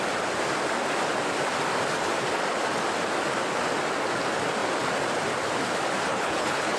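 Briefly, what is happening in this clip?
River rapids, with whitewater rushing steadily over rocks.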